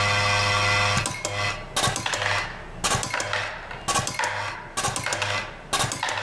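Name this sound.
bowl feeder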